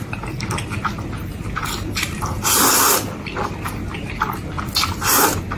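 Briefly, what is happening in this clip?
Noodles being slurped up with chopsticks.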